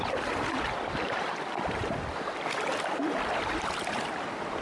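River water rushing and lapping, with irregular small splashes as a hooked trout thrashes at the surface.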